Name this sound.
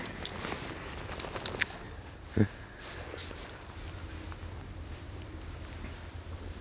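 fishing tackle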